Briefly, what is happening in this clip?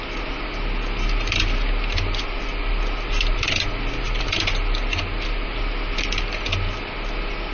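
Scattered, irregular clicks of a computer keyboard and mouse over a low, steady electrical hum.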